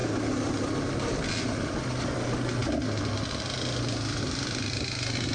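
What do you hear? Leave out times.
ATV engine running while under way on a dirt trail, its pitch rising and falling with the throttle over a steady rush of noise.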